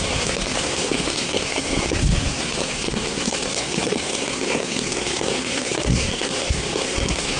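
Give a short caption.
Steady rain falling, a constant hiss dotted with the sharp ticks of individual drops striking a surface.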